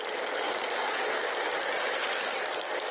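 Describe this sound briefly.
Lionel O-gauge Rock Island E6 diesel locomotives running on Fastrack: a steady running rumble of wheels and motors, with many small clicks as the wheels pass over the track.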